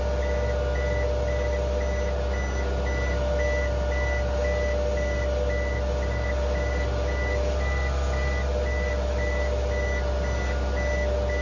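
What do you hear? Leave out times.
Towbarless aircraft tractor running under load with a steady low rumble and hum, while its high warning beeper sounds over and over at an even pace.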